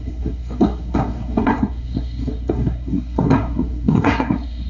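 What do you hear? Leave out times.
Chihuahua–fox terrier puppy gnawing a hard nylon Nylabone chew stick: irregular clicks and crunches of teeth on the nylon.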